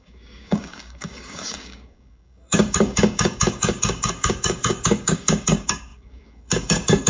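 Wire whisk beating a thick, heavy cake batter in a stainless steel bowl: fast, even clicking and tapping of the wires against the bowl at about eight strokes a second. It starts about two and a half seconds in, pauses briefly about five and a half seconds in, and picks up again near the end.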